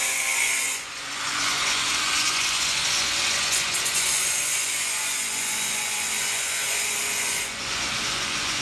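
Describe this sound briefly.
Power tool running almost without pause, a steady high hiss with tones that shift in pitch a few times.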